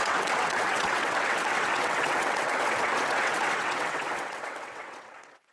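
Audience applauding, a dense patter of clapping that fades away about four to five seconds in and then cuts to silence.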